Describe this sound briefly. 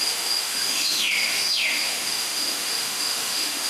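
Crickets chirping steadily in an even, high-pitched pulse.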